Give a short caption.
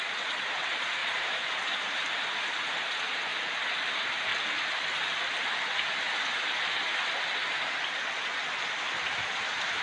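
Heavy rain falling steadily, a dense, even hiss with no let-up.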